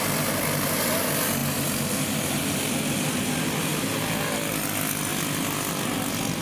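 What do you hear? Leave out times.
A pack of dirt-track racing karts' small engines buzzing together at race speed. Their overlapping pitches waver up and down as the karts lift and accelerate through the turns.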